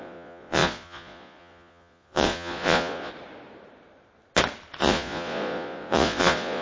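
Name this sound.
fireworks cake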